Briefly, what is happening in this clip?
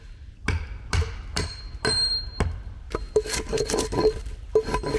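Small hatchet chopping into a wooden pole: irregular sharp knocks of the blade on the wood, each with a slight ring.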